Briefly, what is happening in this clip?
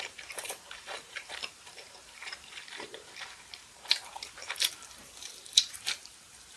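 A person chewing and biting crunchy young-radish kimchi (chonggak kimchi), with irregular crisp crunches and wet chewing.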